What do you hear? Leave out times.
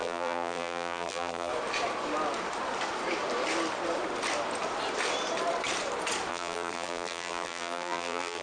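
Indistinct murmur of people's voices, with irregular sharp clicks and taps scattered throughout.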